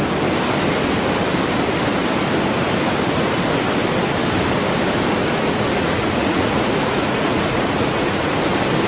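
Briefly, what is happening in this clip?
Steady rushing water of a waterfall cascading down rock tiers.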